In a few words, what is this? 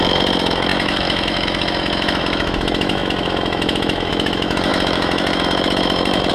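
chainsaw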